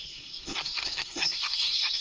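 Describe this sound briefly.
Birds chirping and twittering in a garden ambience.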